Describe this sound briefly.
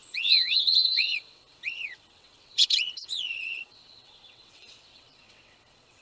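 Small songbirds chirping and singing in short, high-pitched bouts, with quick rising and falling notes and brief pauses between them.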